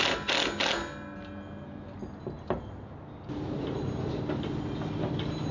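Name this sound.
cordless driver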